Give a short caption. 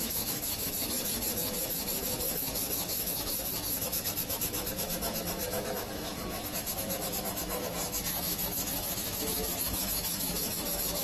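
Pencil graphite scratching on drawing paper in rapid back-and-forth shading strokes, faint and continuous with a couple of brief pauses.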